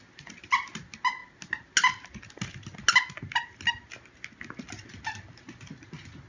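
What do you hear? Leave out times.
A dog's squeaky toy squeaking again and again in short runs as the dog bites down on it, with the dog's claws clicking on a hardwood floor.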